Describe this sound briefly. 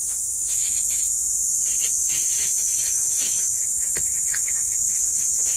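A cat eating dry kibble from a shallow wooden dish: quiet, irregular crunches and clicks of chewing, over a steady high hiss.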